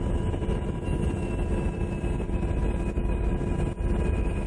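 UH-60 Black Hawk helicopter's turbine engines and rotor heard from inside the aircraft: a steady drone with a deep rumble and a few faint, steady whining tones.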